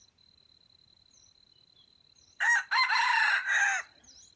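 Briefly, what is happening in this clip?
Red junglefowl roosters crowing.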